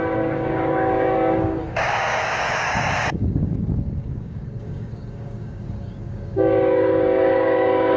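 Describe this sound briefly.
Diesel freight locomotive's multi-chime air horn sounding two long blasts for a level crossing.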